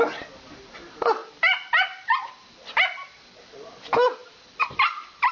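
Schipperke barking excitedly: about ten short, sharp, high-pitched barks in quick, irregular succession.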